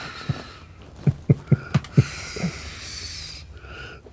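Soft human laughter: a few short, separate chuckles and a breathy exhale.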